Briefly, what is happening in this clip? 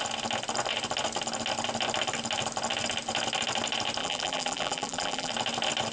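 Homemade jumping-coil buzzer: the springy wire end with its Blu-Tack weight taps on the top of an AA battery as the coil makes and breaks the circuit, giving a fast, irregular rattle of light clicks.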